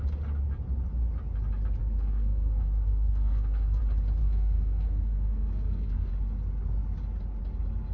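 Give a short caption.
Shuttle bus ride heard from inside the cabin: a steady low engine and road rumble.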